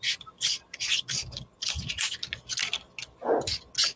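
Marker writing on paper plate pieces: a quick series of short, scratchy strokes, about three a second.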